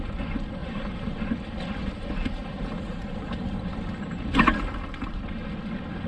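Wind rushing over the microphone of a camera mounted on a hang glider, a steady rumble, with one short thump about four seconds in as the glider and pilot go down onto the sand.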